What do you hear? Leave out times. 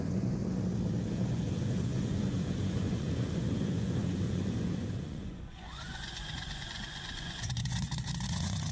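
Top Fuel dragster engines, supercharged nitromethane-burning V8s, running loudly at idle.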